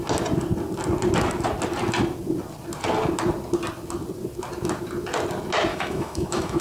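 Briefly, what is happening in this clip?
Dry rolled paper tubes clicking, tapping and rustling against one another as they are twined by hand around paper-tube stakes: an irregular run of light clicks.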